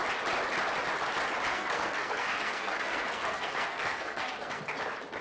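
Lecture audience applauding: the dense patter of many people clapping, holding steady and fading slightly near the end.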